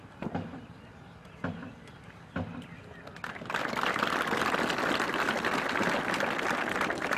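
A few separate sharp knocks. Then, about three seconds in, an audience breaks into applause that lasts about four seconds and stops just before the end.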